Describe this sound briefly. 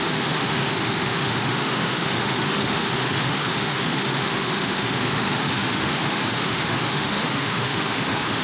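Corn flakes processing line machinery running: a steady, even rushing noise with a faint high whine over it.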